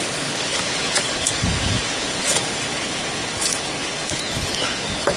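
Bushcraft knife carving a notch into a hard ash branch: about half a dozen sharp cuts of the blade biting into the wood, the loudest near the end, over steady outdoor background noise.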